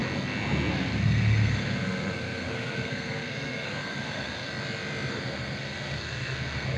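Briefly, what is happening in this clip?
Electric dog grooming clippers running with a steady buzz.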